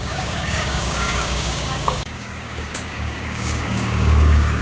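A motor vehicle's engine running nearby at a roadside, a low rumble that swells louder about four seconds in, with faint voices of people at the stall.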